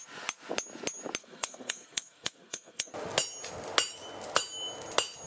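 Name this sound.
hammer and anvil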